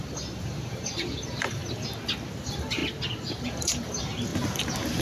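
Small birds chirping in short high notes throughout, with two sharp clicks, about one and a half and four seconds in.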